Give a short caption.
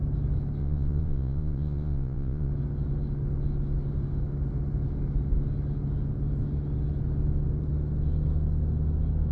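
Car engine running at a steady, even drone with tyre and road noise, heard from inside the cabin while cruising; the car is running without trouble.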